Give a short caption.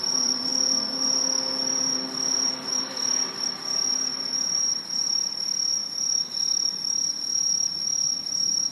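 A chorus of many aomatsumushi (Truljalia hibinonis, green tree crickets) singing together in the trees: a continuous high-pitched trilling that swells and fades in quick pulses as the calls overlap.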